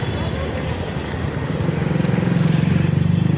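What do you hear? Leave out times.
Street traffic noise.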